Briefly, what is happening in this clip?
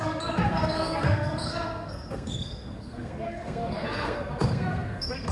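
Basketball being dribbled and bouncing on a hardwood gym floor during play, in the echo of a large gym, with people's voices talking throughout.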